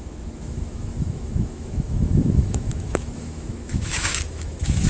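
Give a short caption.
Footsteps scuffing over the ground with irregular thuds.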